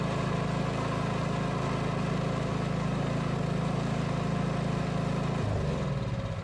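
Briggs & Stratton 208 cc single-cylinder OHV engine on a snowblower running steadily, freshly filled with SAE 50 oil. About five and a half seconds in it is shut off and winds down to a stop.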